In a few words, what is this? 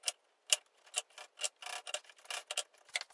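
chisel scraping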